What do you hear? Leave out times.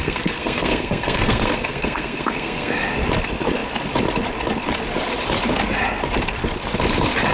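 Cube Stereo Hybrid 160 electric mountain bike riding over a rough dirt trail: steady tyre rumble broken by frequent knocks and rattles from the bike.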